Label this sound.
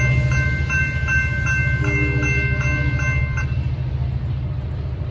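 crossing bell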